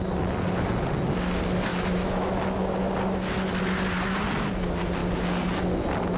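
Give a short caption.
Camera drone's motors and propellers humming steadily, the pitch stepping and sliding as the throttle changes.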